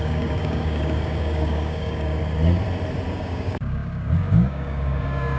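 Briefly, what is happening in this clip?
Diesel engine of a rice combine harvester running under load, its pitch falling and rising several times as the engine speed changes.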